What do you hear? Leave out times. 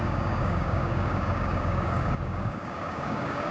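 Truck engine running steadily to drive the National N80 crane's hydraulics as the boom is raised and extended, with a steady higher hum over it. The sound dips briefly a few times as the controls are worked.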